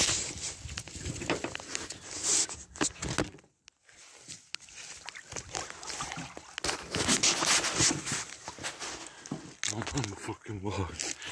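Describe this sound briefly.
Aluminium boat hull knocking and scraping against a fallen log, with irregular thumps and handling noise, and a man's voice muttering without clear words.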